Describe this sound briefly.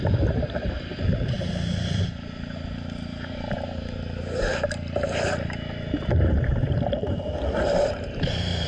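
Heard underwater: a scuba diver's regulator breathing.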